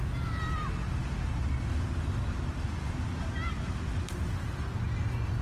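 A single sharp click about three and a half seconds in, a putter striking a golf ball on a miniature golf tee, over a steady low outdoor rumble with faint distant voices.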